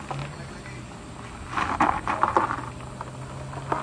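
A small front-wheel-drive car's engine running at a steady low hum as the car creeps over loose gravel and rutted dirt. About one and a half seconds in comes a second-long burst of crackling gravel crunch under the tyres.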